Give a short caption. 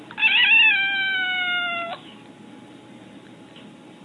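Domestic cat giving two long, drawn-out meows, each falling slowly in pitch.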